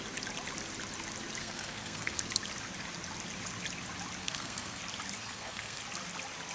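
Shallow water trickling over stones at the edge of a creek: a soft, steady babble full of small splashy ticks, with one sharper splash about two seconds in.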